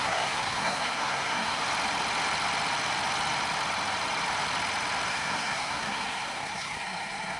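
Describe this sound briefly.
Ford eight-cylinder gasoline engine of a 1973 Ford 850 grain truck idling steadily.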